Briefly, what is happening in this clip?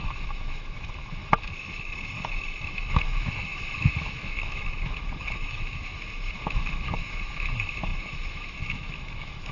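Mountain bike riding down a dirt singletrack: a steady rumble of tyres over the trail, with scattered sharp clicks and knocks as the bike rattles over bumps.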